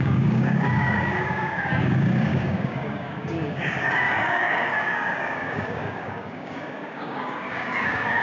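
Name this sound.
rooster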